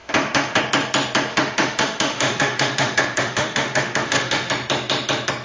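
Hammer blows on metal, struck fast and evenly about five times a second, with a ringing note on each strike. They start suddenly just after the beginning and stop abruptly near the end.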